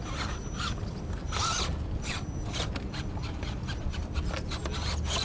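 Radio-controlled rock crawler clambering over rocks: many irregular clicks and scrapes of its tyres and chassis against the rock, over a faint steady high whine from its drive.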